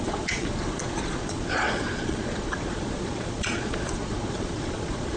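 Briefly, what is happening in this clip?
Close-up eating sounds: a person chewing and swallowing spoonfuls of sausage and shrimp jambalaya, with a couple of short hums. A few sharp clicks of a metal spoon against a ceramic bowl.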